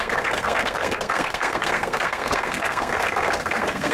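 A small group of people clapping, applause for a prize winner being called up.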